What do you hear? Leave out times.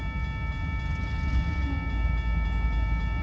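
Freight train of autorack cars rolling past with a steady low rumble, while the grade-crossing warning bell rings continuously.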